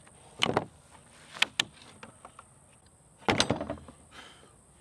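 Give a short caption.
Wooden 2x4 boards and clamps knocking against a plywood worktable as they are unclamped, lifted and set down, about five heavy knocks, some in quick clusters. A steady high insect drone goes on underneath.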